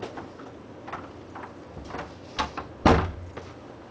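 A door being handled: a string of sharp clicks and knocks from the handle and latch, the loudest a knock about three seconds in.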